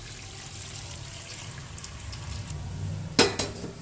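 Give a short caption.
Marinated chicken pieces sizzling in a hot frying pan. The sizzle cuts off abruptly, and a quieter stretch follows as water is poured into the pan from a steel pot.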